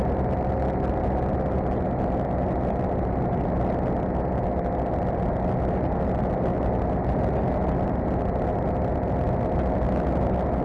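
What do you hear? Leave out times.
Parajet Zenith paramotor's two-stroke engine and propeller running steadily in flight, a loud, even drone at a constant pitch.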